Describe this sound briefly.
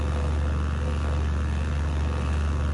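Fishing boat's engine running steadily under way: a deep, even drone with a steady hiss over it.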